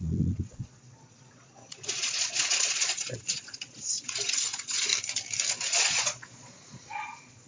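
Seasoning sachets crinkling and being torn open in the hand: a dense crackle of plastic packaging from about two seconds in until past six seconds. A low thump at the very start.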